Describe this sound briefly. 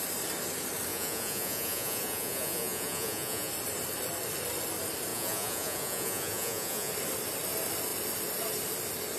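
Robotic STT short-circuit MIG welding arc laying the root pass on a steel pipe: a click as the arc strikes.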